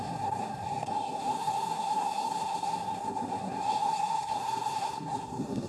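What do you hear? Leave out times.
Steady rumble of a carriage running on the rails behind a BR Standard 9F steam locomotive.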